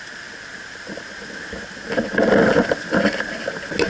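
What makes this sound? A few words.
handling noise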